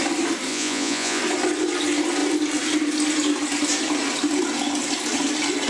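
Steady rush of waste water from a Haier top-load washing machine draining through its drain hose into the bathroom drain: the draining stage of the tub-clean cycle.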